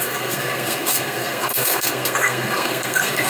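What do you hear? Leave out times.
Hand-handling noises of nylon paracord being braided: scattered light clicks and rubbing as the cord is pulled through and tightened against a small buckle, over a steady hiss.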